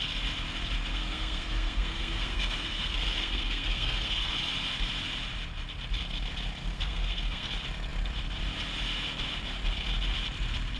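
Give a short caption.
Single-cylinder dual-sport motorcycle engine running at road speed, with steady rushing noise.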